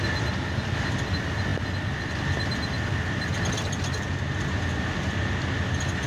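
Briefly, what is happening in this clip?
Cab noise of a vacuum truck driving on a highway.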